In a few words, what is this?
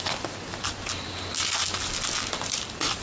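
cat toy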